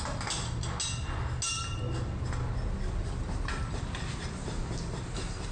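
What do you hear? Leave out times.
Sharp metallic clinks and knocks from a stainless-steel flushing canister being handled and its gauge head fitted.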